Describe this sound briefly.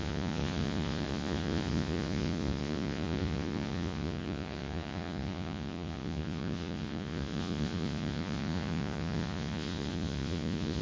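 Freight train cars rolling past at a steady speed: a continuous, even noise of wheels on the rails.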